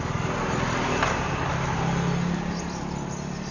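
A motor vehicle passing by: its engine hum swells to a peak about one to two seconds in, then fades.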